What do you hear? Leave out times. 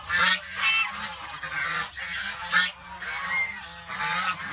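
A brood of white goose goslings peeping in a continuous, overlapping chatter.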